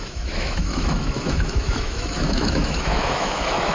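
Wind buffeting the microphone: an uneven low rumble under a rushing hiss that grows stronger about a second in.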